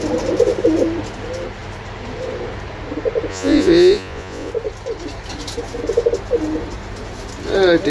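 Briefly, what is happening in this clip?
Several Birmingham Roller pigeons cooing over and over, their rolling coos overlapping, over a steady low hum.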